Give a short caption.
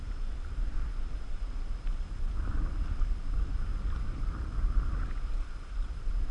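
Wind buffeting the camera microphone with a heavy, steady low rumble, over water splashing and slapping against a canoe's hull as it is paddled through choppy lake water.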